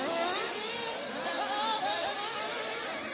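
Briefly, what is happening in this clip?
Several 1/8-scale nitro buggies' small two-stroke glow engines revving as they race, the overlapping engine notes climbing and falling over and over.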